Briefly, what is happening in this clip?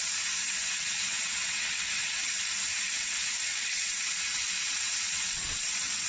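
Fiber laser cutting head cutting thin sheet metal: a loud, steady hiss of assist gas blowing from the nozzle.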